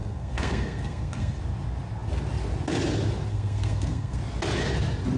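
Full-contact Kyokushin karate sparring: blows landing on the body through the karate gi, three sharp hits about two seconds apart, the last two loudest, each with a short echo of the hall.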